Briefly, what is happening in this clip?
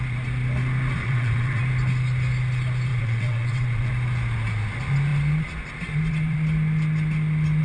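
Mazdaspeed car's turbocharged four-cylinder engine droning inside the cabin at highway speed, over steady tyre and wind noise. Its low hum shifts abruptly between a lower and a higher pitch several times.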